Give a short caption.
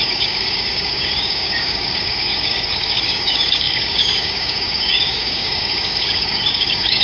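A steady high-pitched insect drone, with frequent quick bird chirps over it throughout.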